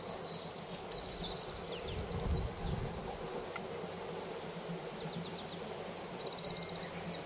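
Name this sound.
insects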